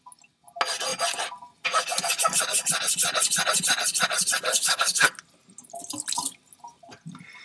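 Diamond lapping plate rasping along the edge of a Japanese natural whetstone (Nakayama kiita) to chamfer it: a short burst of rubbing about half a second in, then quick, even back-and-forth strokes at about four a second for some three seconds, followed by a few scattered strokes.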